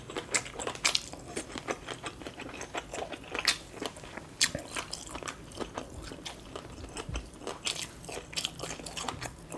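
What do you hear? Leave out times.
Close-miked chewing of crunchy shredded green papaya salad and sticky rice.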